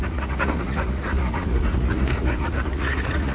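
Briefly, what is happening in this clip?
An English springer spaniel panting, faint quick breaths repeating throughout.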